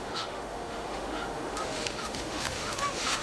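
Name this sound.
animal calls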